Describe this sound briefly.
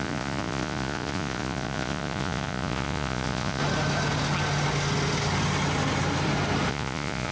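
Engine of a steel tracked crawler carrier running steadily as it travels with a Kubota combine harvester loaded on top, with a high whine that wavers a little in pitch.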